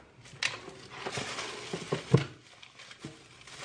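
Shopping being handled: a cardboard pie box set down and a shopping bag rummaged through, a stretch of rustling with a dull thump about two and a half seconds in and a lighter knock a little later.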